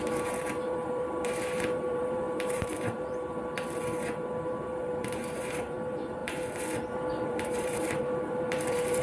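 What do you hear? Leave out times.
Electric arc welding in short bursts.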